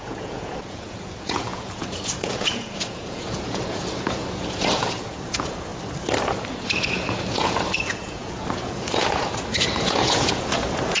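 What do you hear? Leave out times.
Tennis on a hard court heard at court level: sharp irregular knocks of ball bounces and racket strikes, mixed with footsteps and short shoe squeaks on the court surface.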